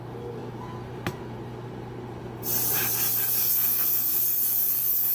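Airbrush spraying metallic lacquer: a steady hiss of air and paint that starts suddenly about two and a half seconds in, after a single short click, over a low steady hum.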